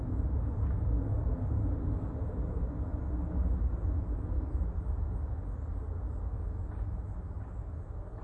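Steady rumble of road traffic, with a faint high buzz of cicadas above it.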